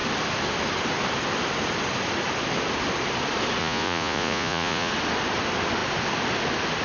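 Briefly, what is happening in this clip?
Mountain river rushing over boulders in white-water rapids, a steady loud roar of water.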